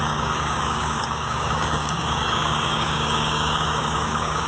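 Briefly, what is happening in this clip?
Iveco Trakker 8x4 cement mixer truck's diesel engine running steadily at low revs, its pitch drifting gently up and down.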